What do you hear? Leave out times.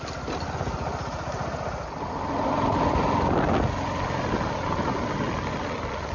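Motorcycle engine running while riding.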